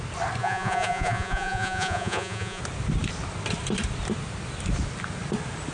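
A rooster crows once, a single drawn-out call of about two seconds starting about half a second in. A few light clicks and knocks follow.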